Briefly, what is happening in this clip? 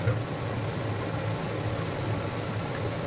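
Sliced ridge gourd frying in a nonstick pan, with a quiet sizzle and a metal spatula scraping and tapping against the pan as it is stirred.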